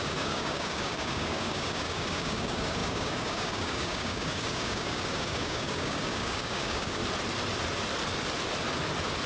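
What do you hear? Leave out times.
Rain falling steadily in a thunderstorm, an even, unbroken hiss with no distinct thunderclap.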